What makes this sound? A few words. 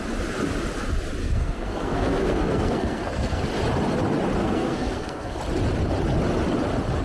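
wind and waves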